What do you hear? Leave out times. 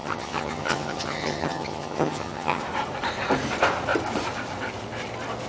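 Dogs panting and scuffling close by as they jump up on a person, with scattered short clicks and scuffs on concrete.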